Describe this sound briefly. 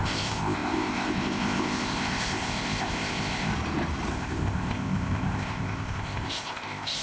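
Heavy diesel earthmoving machinery running steadily, with a few short sharp bursts of noise.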